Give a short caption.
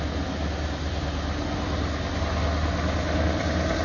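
Scania V8 truck's engine running low and steady, getting louder as the truck approaches.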